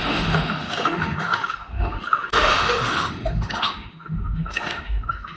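Swimming-pool water splashing and sloshing right at a microphone that sits at the waterline, in irregular surges. The strongest surge starts suddenly about two and a half seconds in.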